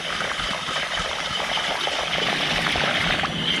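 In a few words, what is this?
cicada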